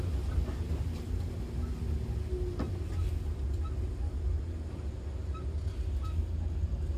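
Coach bus running slowly on a rough road, heard from inside the cabin: a steady low engine and road rumble with scattered small rattles and a sharp knock about two and a half seconds in.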